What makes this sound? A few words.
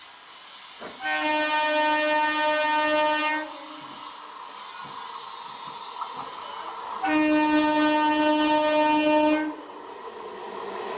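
train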